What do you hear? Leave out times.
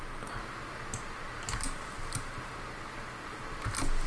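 Several faint, scattered clicks of a computer mouse and keyboard being worked, over a low room hiss.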